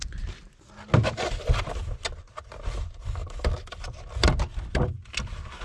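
A clear plastic clamshell package holding a pipe heater cable is handled and pulled open: irregular crackling, scraping and sharp clicks of stiff plastic, with a few louder knocks.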